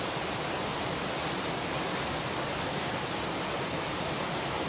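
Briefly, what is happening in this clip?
Steady, even rushing noise of water, with a few faint crackles from the campfire.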